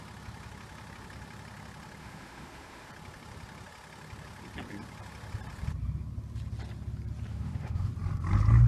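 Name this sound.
4WD engine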